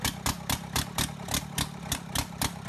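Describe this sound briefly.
Yanmar US45 tractor's diesel engine running with a regular knocking clatter.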